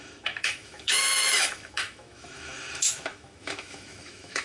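SKIL 20V brushless cordless combi drill's motor spinning up briefly, a steady whine lasting about half a second, a second in. Short clicks from handling the drill come before and after it.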